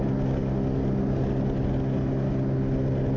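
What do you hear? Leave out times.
Jet ski engine running at a steady pitch.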